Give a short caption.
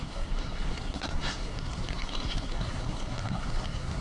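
Rain pattering, with many irregular drop ticks over a steady hiss and a low city rumble.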